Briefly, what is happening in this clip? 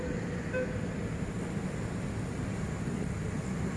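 Steady traffic noise of a busy street crowded with motorbikes and cars, heard from a moving vehicle.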